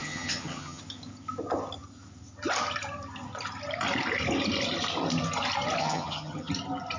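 Dishes being washed by hand at a kitchen sink: water from the tap running and splashing, with several knocks and clinks of dishware being handled and rinsed.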